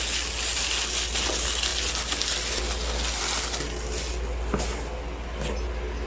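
Plastic bag wrapping crinkling and rustling as a set of plastic food containers is pulled out of a cardboard box; the crinkling eases after about four seconds, and a couple of sharp clicks follow near the end.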